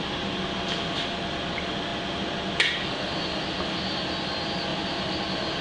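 Milling machine running steadily with a level hum and whine from its motor and spindle, the cutter working a 20-thou facing cut across a cast-iron exhaust manifold. A single sharp tick comes about two and a half seconds in, and the cutting noise grows a little louder near the end.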